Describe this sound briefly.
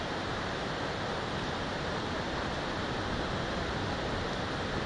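Heavy storm rain falling in a steady, even hiss.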